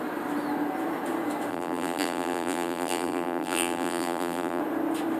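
Inside a RET Type SG3 metro car in motion: a steady running hum over rumbling rail noise, with a few clicks from the wheels on the track.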